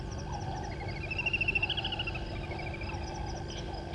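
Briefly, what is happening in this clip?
Morning bush chorus of birds and frogs calling over a steady high insect drone.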